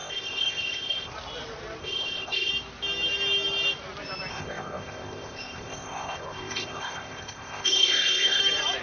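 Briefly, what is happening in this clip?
Steady chatter of a large crowd on foot, with vehicle horns honking over it.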